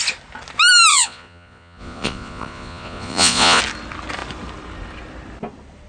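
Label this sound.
squeaky toy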